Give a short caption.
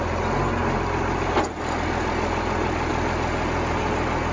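Case IH MX120 tractor's diesel engine running steadily at low revs as the tractor drives slowly along a lowboy trailer deck and down its ramp.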